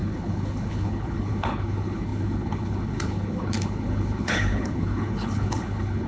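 Scattered light clicks and taps as a pet prairie dog moves about in a plastic basket, over a steady low hum.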